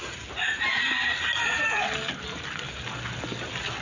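A rooster crowing once, lasting about a second and a half.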